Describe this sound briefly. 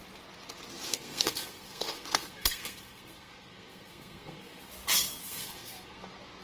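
Thin steel baling wires being pulled off a plastic-wrapped clothing bale: scattered scrapes and clicks of wire.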